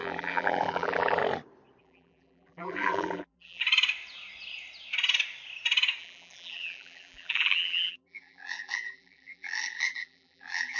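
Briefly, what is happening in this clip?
A run of different animal calls.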